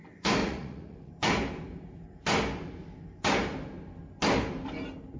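Hammer blows on the steel shaft of a Swaraj combine harvester, driving a bearing onto it: five heavy strikes about a second apart, each ringing out briefly.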